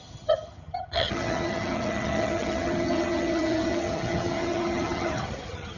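Vacuum cleaner motor running with a steady whine, its pitch sliding down near the end as it winds down. Before it starts, a drawn-out whine ends just after the beginning, followed by a few short high squeaks.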